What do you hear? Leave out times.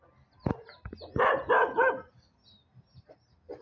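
Animal calls in two quick runs.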